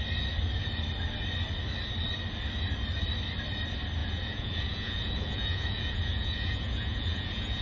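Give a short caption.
A steady, shrill high-pitched drone over a low rumble, unchanging throughout.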